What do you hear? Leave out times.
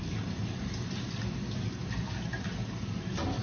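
Kitchen tap running into a stainless-steel sink as a steel mixer-grinder jar is rinsed under it.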